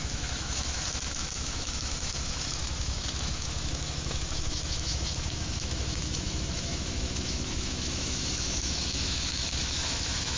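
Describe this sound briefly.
Whole fish sizzling and crackling on a wire grill over wood-fire embers as they are turned, with many small pops, over a steady low rumble.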